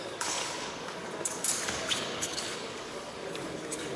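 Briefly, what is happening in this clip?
Épée bout in progress: the fencers' footwork on the piste makes scattered sharp taps and clicks over the hum of a large sports hall.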